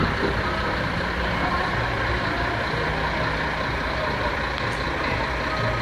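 Diesel engine of a coach bus running with a steady low hum as it rolls slowly past at close range.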